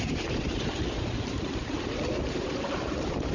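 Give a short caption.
Rainy city street noise: wind rumbling on the microphone over a steady wash of noise from the wet street and traffic.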